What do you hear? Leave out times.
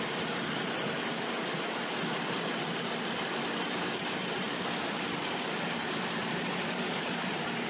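Steady hum of idling fire trucks parked at the curb, an even wash of noise with a faint low drone under it.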